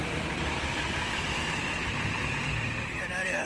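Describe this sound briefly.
Sinar Jaya intercity coach driving past at close range: steady engine and tyre noise.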